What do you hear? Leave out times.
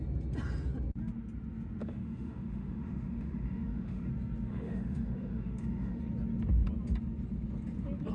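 Steady low drone of an Airbus A320 cabin parked at the gate, the air-conditioning running, with scattered sharp clicks and knocks.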